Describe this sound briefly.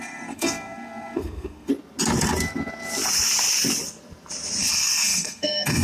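NCR cash machine's banknote deposit module counting and checking inserted notes: short motor whines and a run of clicks and clacks from the note-handling mechanism.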